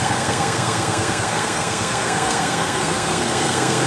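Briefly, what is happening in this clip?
Road traffic on a highway.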